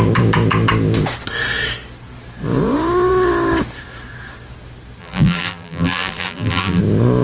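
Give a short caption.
Domestic cat angrily warning someone off.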